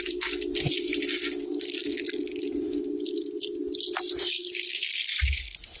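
Cellophane snack wrapper crinkling in bursts as it is handled and packed into a foil-lined lunch bag, over a steady low hum that stops about four and a half seconds in. A dull thump and a few sharp clicks follow near the end.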